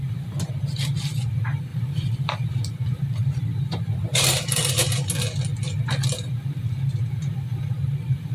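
Light clicks and a short burst of rattling and rustling about four seconds in, as small craft pearls and their packaging are handled, over a steady low hum.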